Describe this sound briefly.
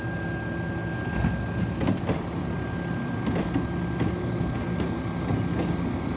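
Front-loading garbage truck's diesel engine running close by, with a thin steady high whine over it and a few sharp metallic clunks.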